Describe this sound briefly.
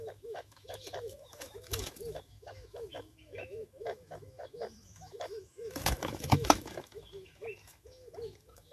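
Spurfowl and a ground squirrel feeding on seed on a wooden log, heard as many light taps, pecks and scratches.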